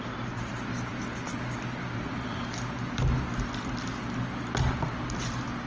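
Two dull thumps about a second and a half apart as raw Cornish game hens are flipped and set down on a wooden cutting board, over a low steady hum.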